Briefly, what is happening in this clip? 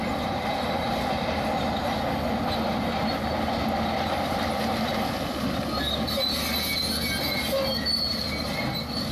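Crawler bulldozer working, its steel tracks squealing and clanking steadily over the engine, with scattered knocks.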